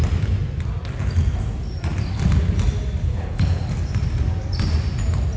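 Several basketballs bouncing irregularly on a hardwood gym floor during a warm-up shootaround. Short high squeaks of sneakers are heard now and then, and the large gym makes it all echo.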